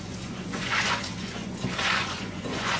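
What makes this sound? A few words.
hand mixing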